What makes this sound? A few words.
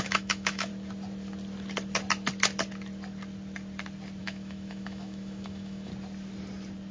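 bubble bottle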